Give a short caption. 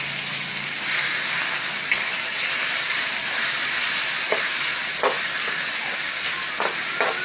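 Raw beef dropped into a hot oiled steel wok, starting to sizzle the instant it hits, with a few sharp clicks of the metal spatula against the wok.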